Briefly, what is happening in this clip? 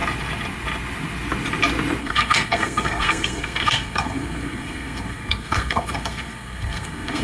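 Scattered small metal clicks and clinks as a steel tailpiece stud is handled and turned by hand into a new anchor bushing in a Les Paul body.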